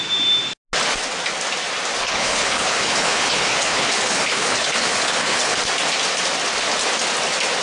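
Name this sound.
rain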